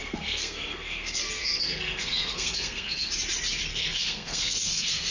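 Small birds chirping in short, high calls. In the second half, a dry rustling comes in as a bundle of seedlings is handled.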